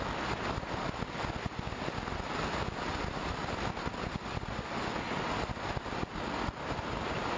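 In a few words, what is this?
electric RC plane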